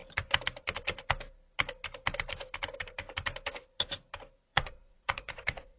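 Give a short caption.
Computer keyboard typing.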